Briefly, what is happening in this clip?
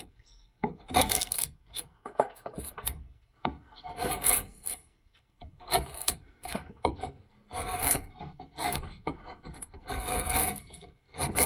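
Hand carving tool (gouge or chisel) cutting and scraping into cottonwood bark.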